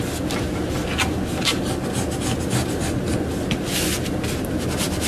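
Soft scratching of a marking pencil tracing around the edge of a paper pattern laid on fabric, with a couple of light taps about a second in.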